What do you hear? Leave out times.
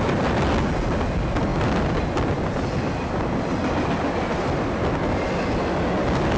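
Freight cars of an intermodal stack train passing close at speed: a steady, loud rumble of steel wheels on rail, broken by many sharp clicks and knocks from the wheels.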